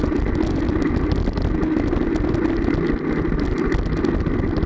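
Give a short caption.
Heavy wind buffeting on the microphone of a handlebar-mounted camera riding along a paved street, over a steady rolling rumble from the wheels.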